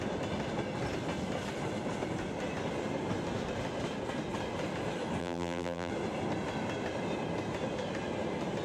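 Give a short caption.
Long freight train of rail tank wagons rolling past at close range: a steady, loud rumble of wheels on the rails with a clickety-clack over the track.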